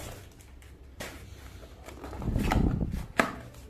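Hands handling a plastic courier mailer and a small cardboard box, working the box out and opening its flap: soft rustling and scraping, with a sharp click of card about a second in and another near the end.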